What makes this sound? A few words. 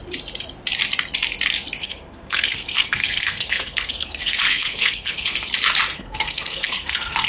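plastic bag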